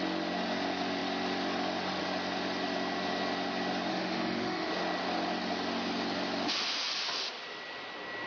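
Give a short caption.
Continuous industrial machinery noise from a grinding-ball production line, a steady hiss with a thin high tone, changing abruptly several times.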